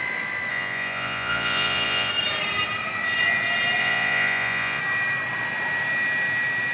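Battery-operated hydraulic floor crane's electric pump motor running with a steady high whine as the boom lifts a load, with extra tones rising in pitch about half a second in and then holding steady.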